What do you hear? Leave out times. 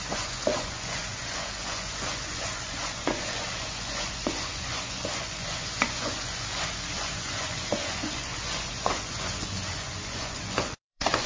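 Onion, tomato and spice masala frying in a nonstick pan: a steady sizzle, broken by scattered taps and scrapes of a wooden spatula stirring it.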